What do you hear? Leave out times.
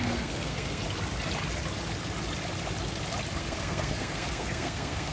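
Steady splashing and trickling of water from a garden pond's fountain jets falling back into the pond.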